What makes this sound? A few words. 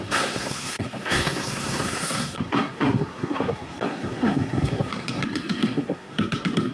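power sander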